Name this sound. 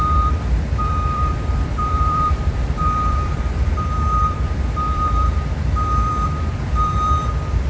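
reversing alarm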